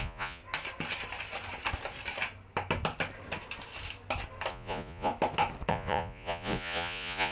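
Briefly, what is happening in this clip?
Metal spoon beating egg into creamed butter for cake batter in a plastic bowl: a quick, uneven run of clicks and scrapes against the bowl.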